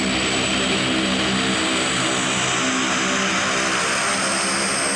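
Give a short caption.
Short SC-7 Skyvan's twin Garrett TPE331 turboprop engines running steadily at taxi power, a loud propeller drone with a thin high turbine whine above it.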